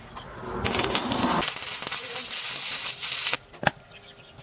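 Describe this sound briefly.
Light metallic clicks from pliers and tools being handled at a steel bench vise.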